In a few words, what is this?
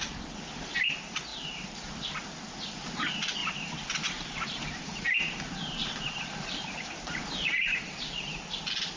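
bird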